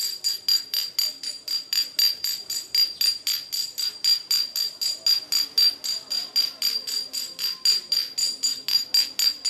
Ave Du Progres, Kinshasa, RDC - Nail Varnish Street Seller in Kinshasa
Espoir is the name of this nail varnish street seller in Kinshasa.
He is knocking 2 small glass bottle varnish to announce he is passing by.
Recorded by a MS setup Schoeps CCM41+CCM8 on a 633 Sound Devices Recorder
May 2018, Kinshasa, RDC
GPS: -4.319810 / 15.325272